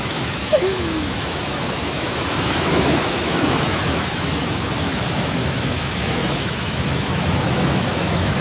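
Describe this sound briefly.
High-pressure spray wand at a self-serve car wash, a steady hiss of water jetting onto a car's body.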